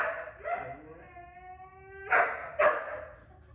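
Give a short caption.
A dog barking: a run of about seven sharp barks.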